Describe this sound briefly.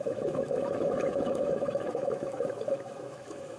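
Scuba diver's exhaled air bubbling out of a regulator, heard underwater.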